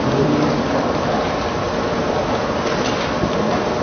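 Steady, even hiss of background noise in a large meeting hall, with a faint murmur from the seated crowd.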